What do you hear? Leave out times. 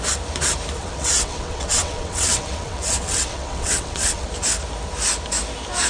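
A pencil sketching on drawing paper: many quick, short, faint scratching strokes, the light feathered lines of spiky hair.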